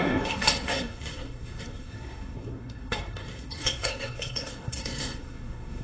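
Scattered light clinks and taps of chopsticks and utensils against porcelain plates and a serving platter, a few separate strikes spread over several seconds.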